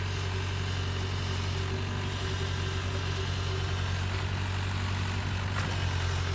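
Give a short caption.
Mini tracked excavator's diesel engine running steadily with a low hum while it works the arm and bucket.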